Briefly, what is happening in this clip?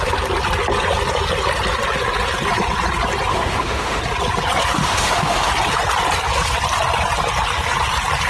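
Shallow water trickling and running steadily.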